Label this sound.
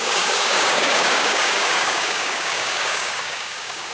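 sea waves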